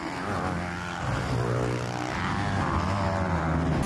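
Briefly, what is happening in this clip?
Motocross dirt bikes running on the track, their engines revving up and falling back again and again as they accelerate and shift.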